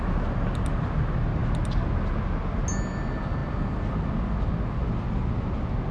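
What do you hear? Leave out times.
Steady rumble of city street traffic.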